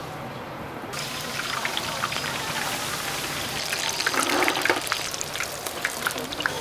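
Hot oil sizzling with many small crackles as tempura deep-fries, starting about half a second in.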